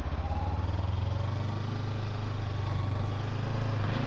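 Kawasaki Ninja 300 SE's parallel-twin engine pulling away under throttle. It grows louder over the first second, then runs at a steady note.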